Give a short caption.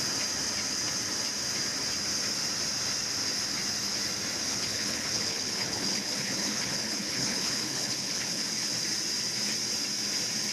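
A wood-cutting band saw and the old diesel engine that drives it, running steadily with a constant high hiss.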